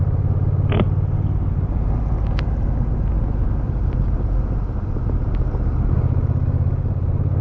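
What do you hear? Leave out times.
Honda Rebel 1100 DCT's parallel-twin engine running steadily at low road speed, heard from the rider's position with wind and road noise as a continuous low drone.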